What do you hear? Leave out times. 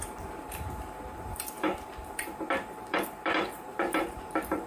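Wet, squelchy eating sounds: chewing and lip smacks as a man eats banku and slimy okro soup by hand, with his fingers working through the soup.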